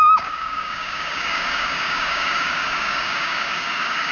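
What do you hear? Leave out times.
Water rushing steadily as an inflatable raft slides through the AquaDuck water coaster's enclosed tube, with a steady high tone underneath.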